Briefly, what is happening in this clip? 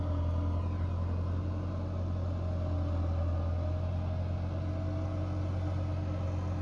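Massey Ferguson 375 tractor's Perkins diesel engine running steadily under load as it drags a leveller through wet paddy-field mud.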